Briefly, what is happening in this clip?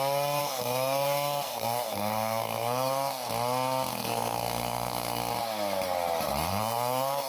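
Stihl chainsaw running steadily at high speed.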